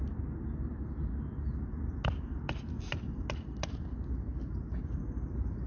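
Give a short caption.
A wooden baton knocking on the spine of a small survival knife driven through a dry pine stick to split it (batoning).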